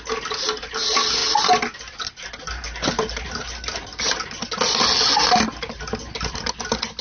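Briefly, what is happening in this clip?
East German (GDR) cuckoo clock calling the hour.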